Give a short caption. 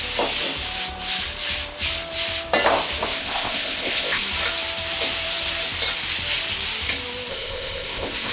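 Carrot strips sizzling in hot oil and chilli bean paste in a wok over high heat, stirred and tossed with a metal ladle that scrapes and knocks against the pan.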